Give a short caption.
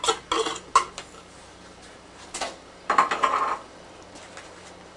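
Domestic cats meowing among clinks and clatter of metal food bowls.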